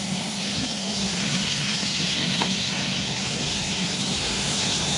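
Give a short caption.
Chunks of albacore tuna sizzling in hot oil in a cast-iron skillet on a camp stove. After a few faint clicks.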